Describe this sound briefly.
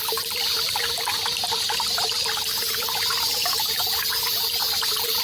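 A small stream trickling, with cicadas singing steadily behind it.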